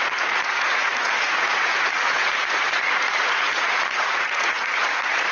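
Audience applauding steadily in a concert hall, a dense patter of many hands clapping, which cuts off suddenly near the end.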